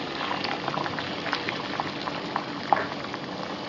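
Water at a rolling boil in a stainless steel saucepan: a steady bubbling made of many small irregular pops, with one slightly sharper pop about three seconds in.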